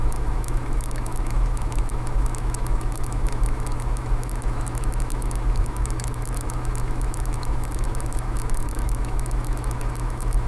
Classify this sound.
Sound effects > Natural elements and explosions